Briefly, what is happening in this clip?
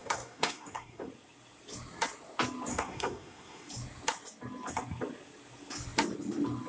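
Toroidal common mode choke winding machine at work, winding copper wire onto a ring core: a busy run of sharp irregular clicks and mechanical clatter over a low running hum.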